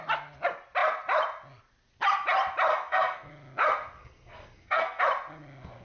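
Shetland sheepdogs barking in play: about sixteen sharp barks in quick runs of two to four, with short pauses between.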